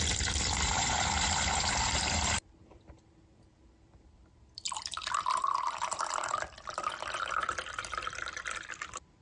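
A stream of water running into a ZeroWater filter jug's plastic top reservoir and splashing onto the filter cartridge, stopping abruptly about two and a half seconds in. After a short quiet, water pours from the jug's spout into a glass for about four seconds, a softer, higher splashing.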